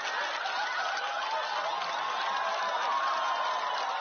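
A large studio audience laughing loudly and steadily, many voices together, with scattered clapping.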